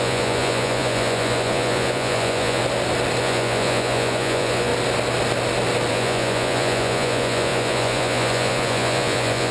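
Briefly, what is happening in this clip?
Electric motor and propeller of a 3 m RC plane running at a steady pitch under a rush of wind over the onboard microphone.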